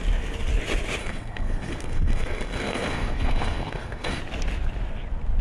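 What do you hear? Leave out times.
A cat eating from a plastic bowl, with irregular rustling, crinkling and soft clicks of handling close by.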